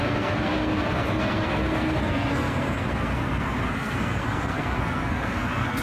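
Steady low rumble of city traffic, with a faint engine hum that fades out about two and a half seconds in.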